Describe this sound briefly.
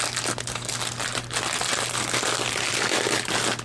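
Small clear plastic bags of diamond-painting drills crinkling as they are handled and sorted through.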